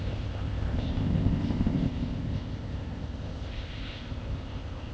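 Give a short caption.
Harley-Davidson Street Glide with a freshly installed Screamin' Eagle 131 Stage 4 V-twin engine, first ridden off with uneven revving.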